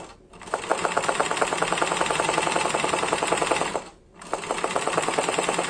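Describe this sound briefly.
Janome 813 sewing machine stitching a zigzag satin stitch, its needle running in a fast, even rhythm. A few clicks come first.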